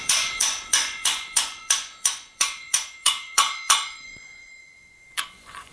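Hammer tapping a metal sleeve held over a washing machine transmission shaft, driving the top of the clutch assembly down onto it. Steady metal-on-metal taps, about three a second with a short ringing after each, for about four seconds. Then a pause and two lighter taps.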